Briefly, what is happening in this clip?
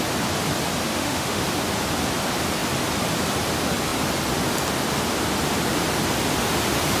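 Waterfall: a whitewater cascade of a mountain creek pouring over boulders, a loud steady rush of water.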